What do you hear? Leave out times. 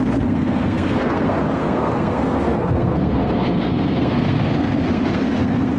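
Wind and breaking sea surf in a storm: a loud, steady rush of waves and wind with no letup.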